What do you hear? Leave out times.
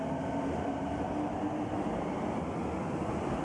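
Subway trains in an underground station.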